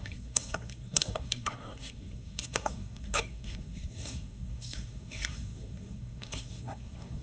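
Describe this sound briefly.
Steady low rush of air and fan hum from a Trane ducted split air conditioner running, with many irregular sharp clicks and taps over it.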